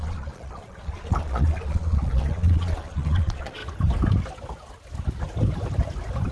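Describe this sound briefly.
Water gurgling and lapping along the hull of a small open sailboat, a Drascombe Lugger, running downwind, with uneven low rumbles and a few faint knocks.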